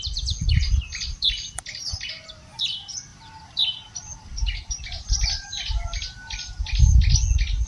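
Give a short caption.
Many small birds chirping and calling in a dense, continuous morning chorus of rapid high chirps, with some lower warbling notes. Several low rumbles break in at intervals.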